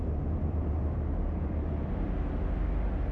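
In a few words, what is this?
ferry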